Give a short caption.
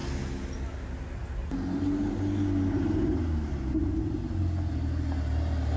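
Supercar engines accelerating away, a Lamborghini Huracán and a Ferrari together.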